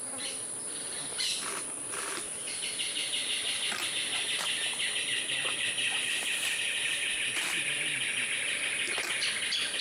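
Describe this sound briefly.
Insects and small birds.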